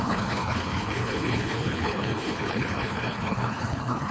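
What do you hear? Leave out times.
Handheld blowtorch flame running with a steady rushing hiss as it is swept over wet epoxy resin to pop the surface air bubbles.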